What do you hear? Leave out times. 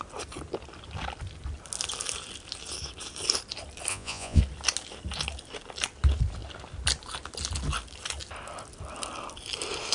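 Close-miked eating: crunchy bites into Kyochon Honey Combo fried chicken and chewing of spicy tteokbokki rice cakes. The sound is a steady run of small crackles and mouth sounds.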